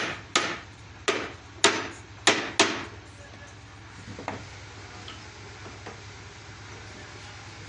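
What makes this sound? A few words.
hammer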